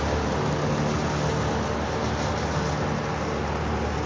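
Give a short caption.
Vintage farm tractor engine running steadily as it pulls a rotary mower across grass, fading gradually as the tractor moves away.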